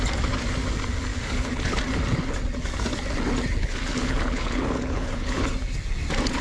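Wind rushing over the camera microphone and the NS Bikes Synonym mountain bike's tyres rumbling on a dirt singletrack at speed, with a steady drone and frequent short clicks and rattles from the bike over bumps.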